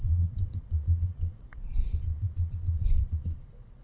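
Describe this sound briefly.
Typing on a computer keyboard: uneven runs of keystrokes with short pauses between them.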